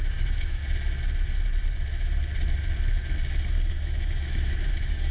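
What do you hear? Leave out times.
Snowmobile engine running steadily while under way, heard from on board with a heavy low rumble that does not let up.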